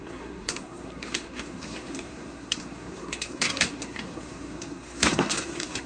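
Fingers picking at and peeling a clear plastic wrap on a cardboard box: scattered crinkles and crackles of the plastic, loudest about three and a half seconds in and again near the end.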